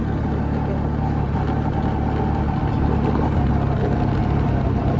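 Bajaj Chetak scooter engine running steadily under load as the scooter climbs a rough gravel dirt road.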